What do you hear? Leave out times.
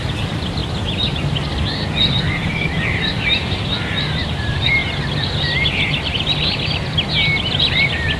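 Many small birds chirping and trilling continuously over a low steady hum.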